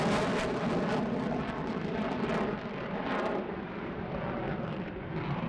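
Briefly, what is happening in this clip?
F-35C Lightning II's single Pratt & Whitney F135 engine running in afterburner.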